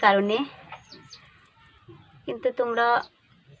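Two drawn-out animal calls, one at the start and another about two and a half seconds in.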